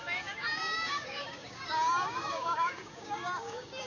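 A group of children's voices shouting and calling out over one another as they play, high-pitched, with the loudest calls about two seconds in.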